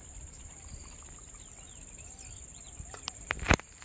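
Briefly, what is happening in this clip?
Insects buzzing steadily at a high pitch, with faint bird chirps and a low rumble underneath.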